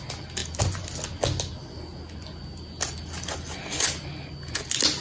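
Scissors cutting through packing tape along the edge of a cardboard mailer while the cardboard is handled. There are several sharp clicks and taps, the loudest about three and a half and four and a half seconds in.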